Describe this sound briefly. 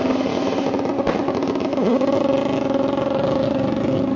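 Formula Two single-seater race cars, each with a turbocharged 1.8-litre four-cylinder engine, passing at speed. Their engine notes overlap, dipping and climbing in pitch with gear changes.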